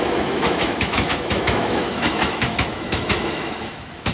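Fujikyu Fujisan View Express electric train passing close by, its wheels clacking over the rail joints in quick pairs over a steady rumble. A last loud double clack comes near the end as the final bogie clears, and then the sound falls away.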